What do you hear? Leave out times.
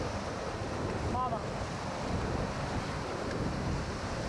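River whitewater rushing steadily over rapids, with wind buffeting the microphone.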